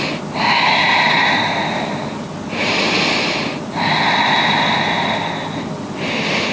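A woman breathing deeply and audibly while holding downward-facing dog: about three slow breath cycles, shorter breaths of about a second alternating with longer ones of about two seconds, with brief pauses between them.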